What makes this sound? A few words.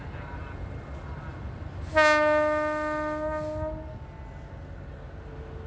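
train horn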